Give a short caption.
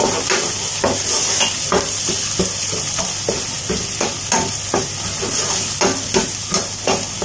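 Chopped onions with crushed ginger and garlic sizzling in oil in a stainless steel pan, a steady frying hiss, while a wooden spatula stirs and scrapes, knocking against the pan.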